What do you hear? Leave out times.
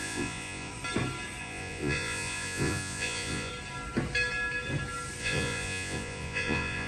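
CNJ 113, a 1923 ALCO 0-6-0 switcher steam locomotive, sounds its steam whistle over hissing steam.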